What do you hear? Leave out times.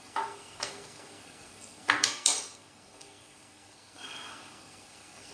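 Spanner clinking and knocking against the steel motor mounting bracket of a metal shaper as its bolts are worked: a handful of sharp metallic clinks, some in quick pairs.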